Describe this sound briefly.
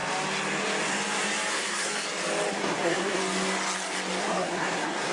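Several mini-truck race engines running hard around an oval, their pitch rising and falling as the drivers accelerate and lift.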